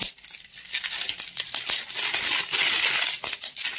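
Plastic bubble wrap crinkling as it is twisted and squeezed by hand to pop the bubbles, with a scattering of sharp snaps.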